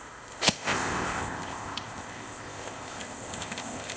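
A golf iron strikes the ball on a full approach swing: one sharp click about three-quarters of half a second in. A steady rushing noise follows and slowly fades.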